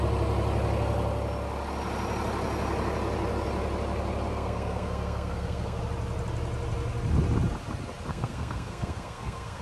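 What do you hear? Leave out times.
Cummins ISL9 diesel engine of a front-load garbage truck.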